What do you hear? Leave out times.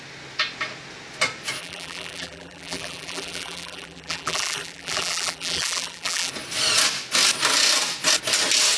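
Cordless impact tool running in a string of short bursts, driving bolts up under the car.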